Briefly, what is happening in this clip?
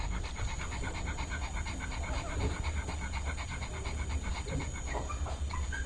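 Newborn Cavalier King Charles Spaniel puppy giving faint, short high squeaks in a few scattered clusters, over soft handling rustle from being held in a hand.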